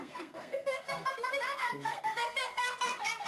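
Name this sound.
laughter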